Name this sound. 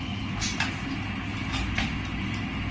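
parakeet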